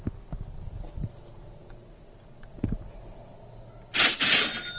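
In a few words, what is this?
battery charger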